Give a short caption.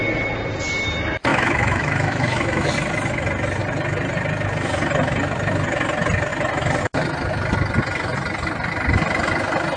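A forklift engine running as it carries a heavy load across a yard.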